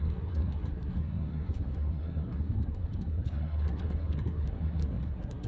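Steady low rumble of road and wind noise inside a car driving at speed, with scattered faint ticks.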